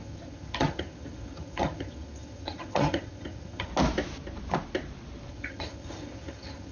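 A series of short, sharp clicks, roughly one a second, the strongest in the first half and fainter ones toward the end.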